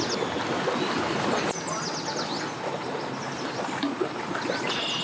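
Steady outdoor noise with a bird repeating a quick run of high, falling chirps about every two to three seconds.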